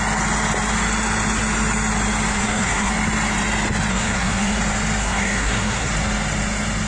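Massey Ferguson 398 tractor's diesel engine running steadily in the distance while it pulls a field sprayer, slowly fading as it moves away. A single click about four seconds in.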